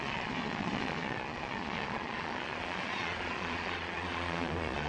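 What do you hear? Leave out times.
WAP7 electric locomotive's horn sounding as the express passes at about 130 km/h.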